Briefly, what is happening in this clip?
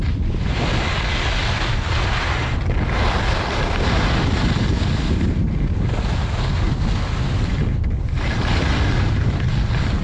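Wind buffeting the GoPro's microphone in a low, steady rumble, with skis scraping over groomed snow.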